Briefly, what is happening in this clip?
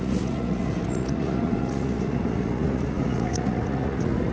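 Line 1 electric commuter train running along the track, heard from inside the car: a steady rumble of wheels on rail with scattered clicks over the rail joints.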